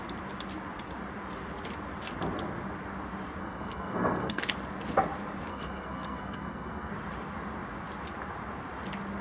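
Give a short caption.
Steel truck snow chain clinking and jangling as it is worked and pulled tight around a drive-wheel tyre.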